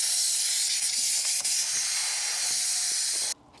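CO2 cartridge inflator with a 16 g cartridge discharging at a bicycle tyre valve: a loud steady hiss that cuts off suddenly near the end. The discharge failed to inflate the tyre.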